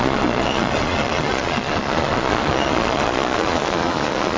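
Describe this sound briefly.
Freight train of multilevel autorack cars rolling past close by: a steady rumble and clatter of steel wheels on the rails. Faint wheel squeals come and go.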